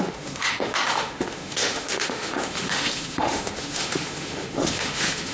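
Plastic shrink-wrap being slit with a box cutter and pulled off a cardboard box: irregular crinkling and crackling with many sharp clicks as the box is handled.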